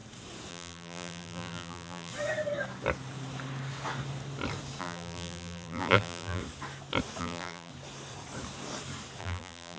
Soundscapes > Nature
Pigs grunt and oink
Recorded in a farm at Ourches village (Drome, France) with a stereo microphone audiotechnica BP4025. Enregistré à Ourches dans la Drôme (France) avec un micro stéréo audiotechnica BP4025.
oink, cochon, farm, pig